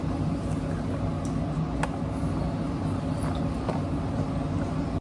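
Wire whisk stirring brownie batter in a plastic mixing bowl, with scattered light clicks, over a loud steady low rumble. The sound cuts off suddenly near the end.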